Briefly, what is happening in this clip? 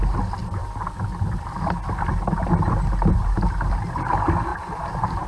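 Seawater splashing and lapping against the bow of a Hobie fishing kayak moving through choppy water, swelling and easing irregularly, over a steady low rumble.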